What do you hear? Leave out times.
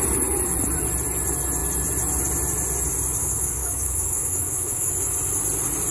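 Chevrolet Silverado 1500 pickup's engine idling steadily, heard outdoors with a steady high hiss over it.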